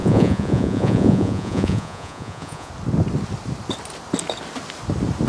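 Footsteps on bare garden soil as someone walks with the camera: a run of uneven, dull steps with some rustling, then fewer steps after a pause.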